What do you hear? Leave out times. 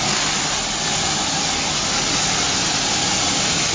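SX-12 hard-surface spinner tool cleaning tile, with its water jets at 400 PSI and vacuum recovery.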